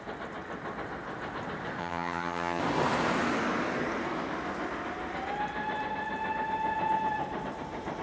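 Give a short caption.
Steam locomotive working a train toward the listener, growing steadily louder.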